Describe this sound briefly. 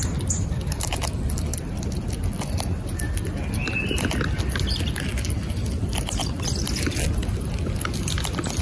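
Grey squirrel gnawing a peanut close to the microphone: many small crunches and clicks over a low outdoor rumble.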